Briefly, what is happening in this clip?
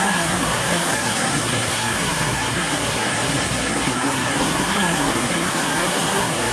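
A pair of coupled Avanti West Coast Class 221 Voyager diesel-electric trains arriving, their underfloor diesel engines running.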